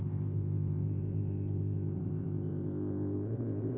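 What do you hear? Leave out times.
2019 Yamaha MT-09's inline three-cylinder engine through an Akrapovic carbon full exhaust system with no dB killer.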